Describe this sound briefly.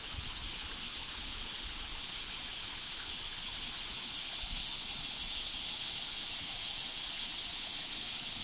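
A steady, high-pitched chorus of insects shrilling from the riverbank trees.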